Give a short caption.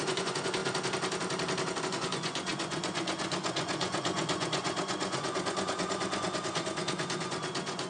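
CNY E900 computerized embroidery machine stitching: a fast, even needle clatter over a motor tone that steps up and down in pitch as the stitching speed changes.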